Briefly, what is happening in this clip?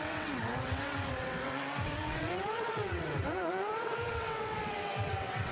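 Suzuki GSX-R750's inline-four engine held at high revs through a burnout, its pitch swinging down and back up several times, over the hiss of the rear tyre spinning on the pavement.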